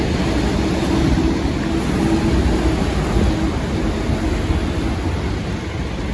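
City road traffic on a wet street: cars and vans driving past, with a steady road noise and engine rumble that swells twice as vehicles go by.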